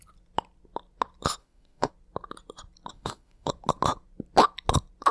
Sound effects > Human sounds and actions
A choking, gurgling sound as if one is being squeezed by the throat.